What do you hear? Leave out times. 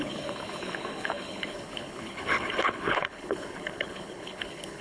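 Scuba diver's regulator breathing, recorded underwater.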